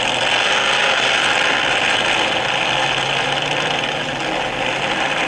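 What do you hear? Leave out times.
V8 stock car engines racing on the 1964 Daytona 500 track, heard from an old vinyl record with a thin sound and little bass. The engine noise swells and fades several times as cars pass.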